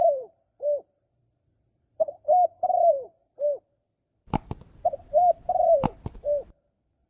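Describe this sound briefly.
Spotted dove cooing.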